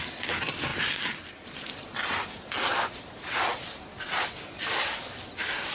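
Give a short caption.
A stone hand roller rocked back and forth on a flat stone batán, crushing dried sprouted maize (guiñapo) into meal: repeated strokes of crunching, crackling grain and stone scraping on stone.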